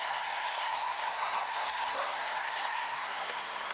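Studio audience applauding, steady and loud.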